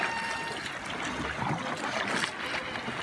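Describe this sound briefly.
Kayak paddles dipping and splashing in calm sea water, with a steady rush of water and wind noise and a few sharp drips.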